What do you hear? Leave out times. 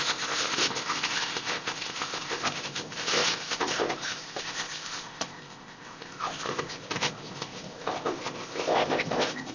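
Plastic stretch wrap being pulled and peeled off a large boxed machine, crackling and rustling in uneven spurts with sharp crinkles.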